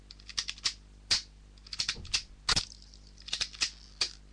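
Toy BB gun being cocked and fired over and over: about a dozen sharp plastic clicks and snaps at an uneven pace.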